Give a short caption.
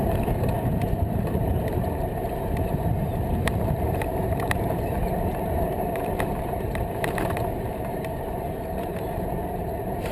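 Steady wind rush and tyre rumble of a bicycle riding a paved path, picked up by a bike-mounted GoPro, with a few small clicks and rattles.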